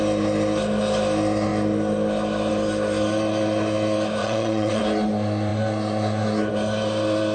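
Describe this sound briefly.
Handheld leaf blower running at a steady speed, its air blast clearing deep snow.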